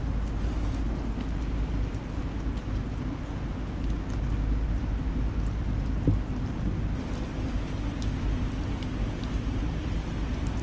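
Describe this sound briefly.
Steady rain falling, with sharp close raindrops ticking over a low rumble.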